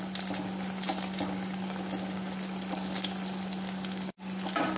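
Batter-coated green chilli bhajis deep-frying in hot oil in a steel pan: a steady sizzle with fine crackles as a slotted spoon moves through the oil. The sound drops out for an instant about four seconds in.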